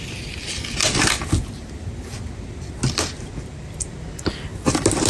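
Fingers and nails lifting and pressing a paper box sticker onto a planner page: a few scattered light clicks and taps, the sharpest about a second in and a small cluster near the end.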